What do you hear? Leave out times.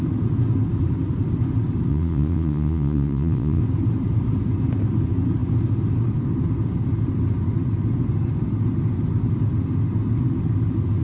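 Steady low drone of an airliner in flight heard from inside the cabin: engine and airflow noise, even and unchanging.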